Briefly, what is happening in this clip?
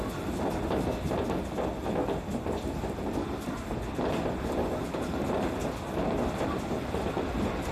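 Shonan Monorail suspended (SAFEGE) rubber-tyred monorail car running, heard from inside the cab: a steady low rumble with frequent irregular rattles and knocks as the car shakes on the overhead track.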